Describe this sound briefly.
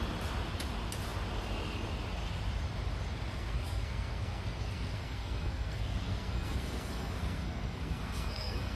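Steady low rumble of outdoor background noise, with a few short sharp clicks scattered through it.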